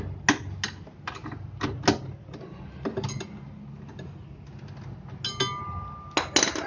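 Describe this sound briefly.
Sharp clicks and knocks of a wrench and hands on the metal motor bracket, pulleys and drive belt of a Daewoo washing machine, as the belt is taken off.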